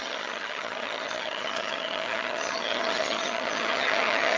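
Pair of ÖBB Taurus electric locomotives hauling a container freight train on approach: a rushing rail noise that grows slowly louder, with a faint steady hum running under it.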